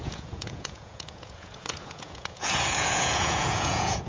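A person blowing a long, steady stream of air onto a small campfire through fingers held together, the "dragon breath" technique, with a rushing hiss. A few sharp pops from the burning kindling come in the pause before the breath.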